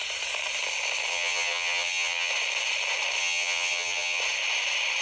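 Steady hiss of static, like an untuned radio, with no tune or voice in it.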